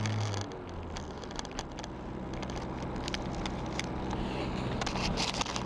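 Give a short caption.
Jeep Comanche pickup engine heard from inside the cab while driving.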